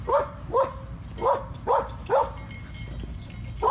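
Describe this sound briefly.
A dog barking in short repeated barks.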